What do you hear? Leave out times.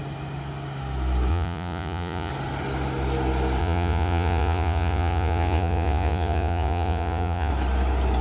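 Komatsu D31 bulldozer's diesel engine running steadily, its pitch and loudness rising and falling as it works.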